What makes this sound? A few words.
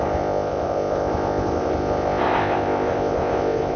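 rumbling noise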